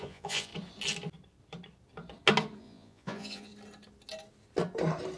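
Hand tools working the rusty drum-brake hardware of a Citroën Mehari rear axle: a ratchet and pliers on the brake shoes and springs, giving a string of uneven metallic clicks and short scrapes.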